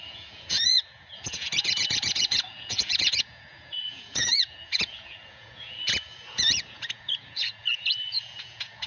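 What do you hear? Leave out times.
Several brown-throated sunbirds (sogon) chirping and twittering together.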